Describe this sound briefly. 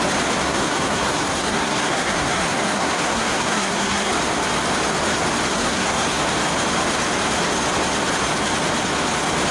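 Burmeister & Wain DM742 VT2 BF90 seven-cylinder two-stroke marine diesel running, heard close up at its cylinder heads and valve gear: a loud, even mechanical din that holds steady throughout.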